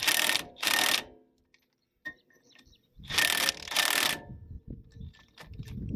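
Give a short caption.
Cordless power driver with a socket running bolts into the pusher holes of a QD tapered hub in short spurts, five runs in two groups, jacking the belt sheave off its taper.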